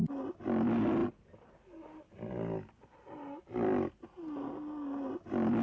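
A large wild animal calling over and over: pitched moaning calls, each under a second, some sliding in pitch, with louder calls about a second in, around four seconds in and near the end, and one steadier held call just before the last.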